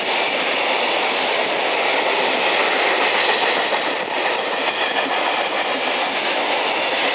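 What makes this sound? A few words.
freight train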